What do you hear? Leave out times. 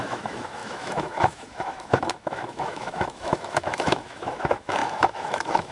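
Dry birch bark crackling and rustling as it is pried and peeled from a fallen birch log and handled, mixed with steps in dry leaf litter.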